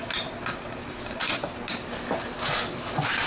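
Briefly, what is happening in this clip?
Socket and extension bar on cylinder head bolts during their final quarter-turn tightening: a string of sharp metal clicks.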